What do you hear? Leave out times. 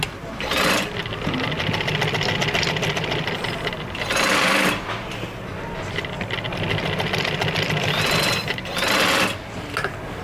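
Sewing machine stitching a seam in a steady, fast, even rattle.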